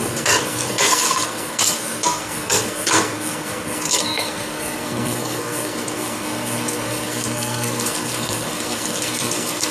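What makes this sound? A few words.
frying food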